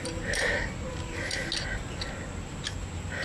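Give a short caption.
Steel C-clamp being screwed tighter to press a needle bearing out of a Kawasaki KLX 150 suspension linkage: scattered small metallic clicks and brief creaks.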